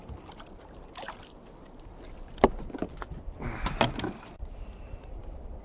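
Handling noises aboard a plastic kayak: scattered clicks, one sharp knock about two and a half seconds in and a cluster of knocks and rustles about a second later, over a steady low rumble.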